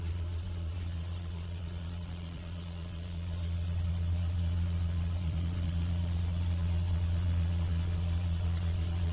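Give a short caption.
An engine running steadily.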